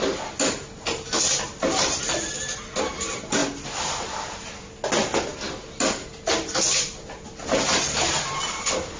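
Plastic packaging crinkling and rustling in irregular bursts, mixed with sharp clicks and knocks from hand work at a small packing machine.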